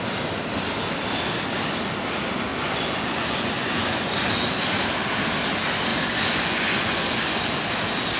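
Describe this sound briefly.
Freight train cars rolling past close by: a steady rumble and rattle of steel wheels on rail, with a faint high wheel squeal and light clicks over the rail joints.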